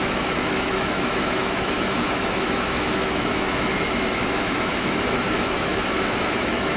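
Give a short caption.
Air-conditioning plant room machinery running: a steady, even drone with several constant whining tones on top that do not change.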